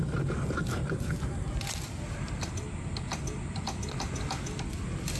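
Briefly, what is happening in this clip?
Handling noise around a scooter's plastic bodywork: scattered light clicks and scrapes.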